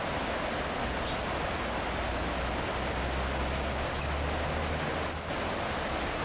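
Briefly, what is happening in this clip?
Jungle ambience: a steady rushing hiss with a low rumble beneath, and a scatter of short, high-pitched chirps.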